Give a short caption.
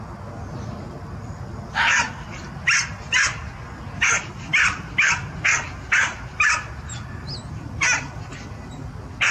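Canine barking.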